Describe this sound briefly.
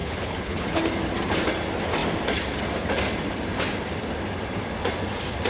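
Freight train tank wagons rolling past, their wheels clattering over the rail joints with many sharp clicks over a steady rumble.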